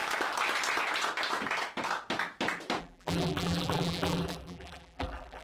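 A group of people clapping their hands in a small room, dense at first and thinning to a few separate claps after about two seconds. Louder knocks and thumps with a low rumble follow about halfway through.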